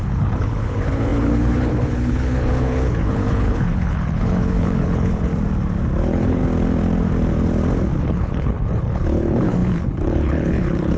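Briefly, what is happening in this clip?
Dirt bike engine running under way, its pitch rising and falling repeatedly as the rider opens and closes the throttle and shifts gears, over a steady rush of wind on the helmet-mounted camera.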